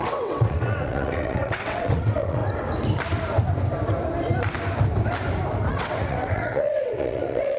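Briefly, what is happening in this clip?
A basketball dribbling and bouncing on a hardwood gym floor during live play, a string of short sharp knocks, with players' and spectators' voices throughout.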